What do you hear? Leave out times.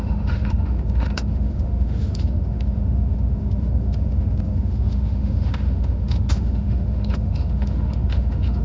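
Close-up chewing of a burrito, with wet mouth clicks and smacks, over the steady low hum of a car cabin.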